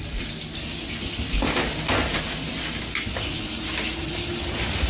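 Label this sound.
dishes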